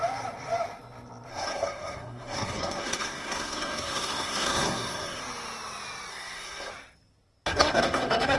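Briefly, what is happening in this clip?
Electric drill boring through a steel skid plate, its pitch falling away as it runs down. After a short break, a hand file rasps back and forth rapidly on the steel, cleaning up the edge of a newly cut slotted bolt hole.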